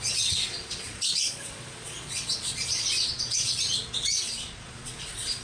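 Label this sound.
chirping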